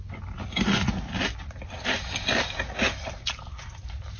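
A person chewing a dipped chip close to the microphone: soft, irregular crunches about every half second.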